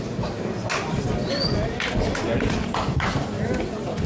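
Indistinct voices of a fight crowd and corners, broken by several sharp thuds and slaps from two MMA fighters striking and scrambling in the cage, the loudest a little after three seconds in. A short high whistle sounds about one and a half seconds in.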